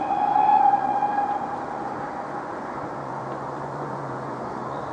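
Steam locomotive whistle sounding one long blast of about two seconds at a single steady pitch, loudest about a second in, over a steady low rumble.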